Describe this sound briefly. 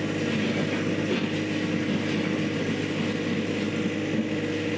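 John Deere 1025R subcompact tractor's three-cylinder diesel engine running at a steady speed as the tractor moves about.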